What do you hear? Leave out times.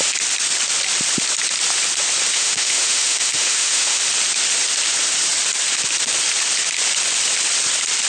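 Wet snow falling and pattering on dry reeds and bare branches: a steady soft hiss with many small scattered ticks.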